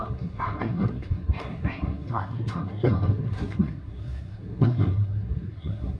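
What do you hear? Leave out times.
Electric commuter train running slowly through a station yard, heard inside the front car: a steady low running hum with irregular clicks and knocks as the wheels cross points and rail joints.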